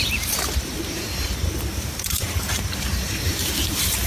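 Pruning shears snipping through an okra pod's stem once, a sharp click about two seconds in, with a fainter snip about half a second in. A few faint bird chirps come near the start over an otherwise quiet garden background.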